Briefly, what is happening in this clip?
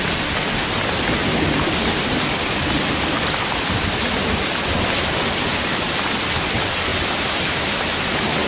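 Heavy rain falling steadily, with thunder.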